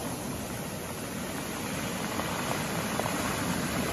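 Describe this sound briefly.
Sea waves crashing and washing in over a pebble beach.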